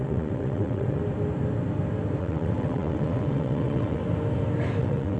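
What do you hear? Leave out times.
Z 20500-series Z2N double-deck electric multiple unit standing at a platform, its onboard electrical equipment running with a steady hum and a few faint steady tones.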